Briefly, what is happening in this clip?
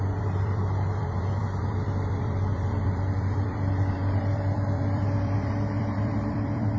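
A vehicle engine running steadily at low speed, a constant low drone.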